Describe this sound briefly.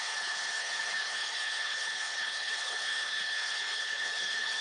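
Makita 18V cordless portable bandsaw with a 12–14 TPI Milwaukee thin-metal blade cutting metal: a steady high motor whine that settles slightly lower in pitch just after it starts.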